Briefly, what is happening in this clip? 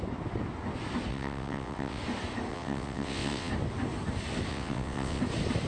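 LMS Princess Coronation Class four-cylinder Pacific steam locomotive 6233 'Duchess of Sutherland' running slowly past, with a heavy rumble.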